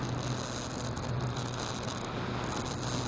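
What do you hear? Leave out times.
Airflow rushing over the microphone of an onboard camera on a radio-controlled Edge 540 model aerobatic plane in flight.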